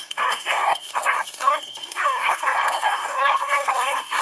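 A pack of beagles baying in chorus, many overlapping rising-and-falling calls several a second without a break, as the hounds run a rabbit's track.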